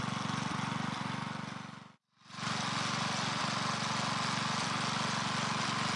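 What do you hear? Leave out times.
Small gas-engine garden tiller running steadily as it churns up soil.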